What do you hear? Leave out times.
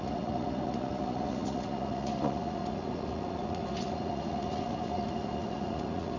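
Irisbus Citelis 18 articulated bus running on its natural-gas Iveco Cursor 8 engine.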